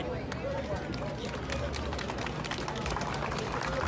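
Crowd chatter: several indistinct voices talking over a steady murmur, with scattered small clicks.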